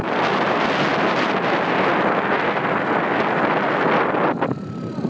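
Wind buffeting a phone microphone on a moving moped: a loud rushing noise that drops away briefly about four and a half seconds in.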